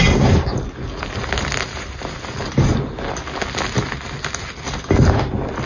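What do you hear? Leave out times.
Fingers pressing and squeezing into a bowl of loose cornstarch and chalk powder, giving soft crunching in irregular bursts.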